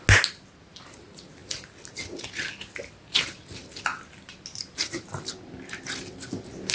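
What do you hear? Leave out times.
Jelly slime squeezed and kneaded by hand, giving irregular sticky clicks and squelching pops.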